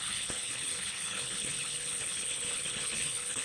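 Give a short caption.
Angle grinder with a cutting disc slicing through the turns of a steel coil wound from round bar, clamped in a vise: a steady motor whine under a harsh high hiss from the disc cutting the metal.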